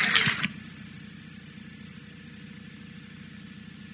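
Clapping that stops under a second in, followed by a steady low hum of room tone.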